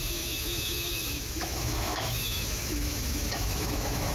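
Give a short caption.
Toolcraft electric wire-rope hoist running under its pendant control, winding and paying out its steel cable on the drum with a steady motor hum.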